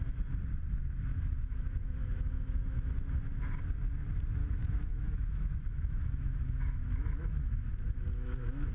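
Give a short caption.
Kawasaki Z750's inline-four engine under way on the motorcycle, its pitch repeatedly rising as it accelerates and dropping back, with a steady rumble of wind on the microphone.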